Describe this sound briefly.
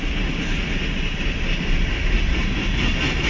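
Freight train cars (boxcars and tank cars) rolling past close by: a steady rumble of steel wheels on the rails with a clickety-clack over the rail joints.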